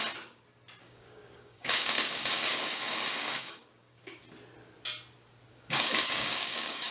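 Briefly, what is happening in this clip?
Electric arc welding on a steel tube frame.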